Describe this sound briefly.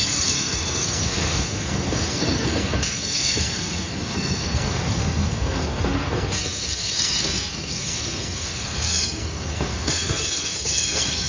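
Freight train cars rolling past, their steel wheels squealing against the rails: several high-pitched squeals that come and go over a steady rumble of wheels on track.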